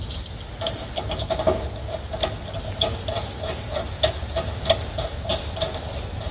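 Small metallic clicks, about two a second, as the T30 Torx brake disc retaining screw is wound in by hand with a screwdriver.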